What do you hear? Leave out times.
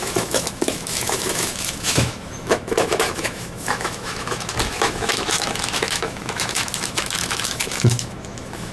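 Trading card pack wrappers crinkling and tearing as packs are handled and opened, with scattered light clicks and snaps.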